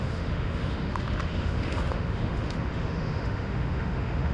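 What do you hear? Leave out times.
Small sounds of a fishing kayak drifting on calm water: faint water gurgling against the hull over a steady low rumble, with light knocks and ticks of gear against the kayak.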